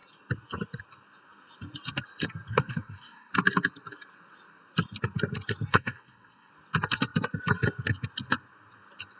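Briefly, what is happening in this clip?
Computer keyboard being typed on, the key clicks coming in quick runs with short pauses between them.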